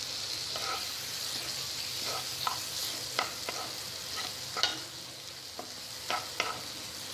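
Radish strips and vegetables sizzling in hot oil in a pan, a steady frying hiss, while a spatula stirs them. From about two and a half seconds in, the spatula knocks and scrapes against the pan several times.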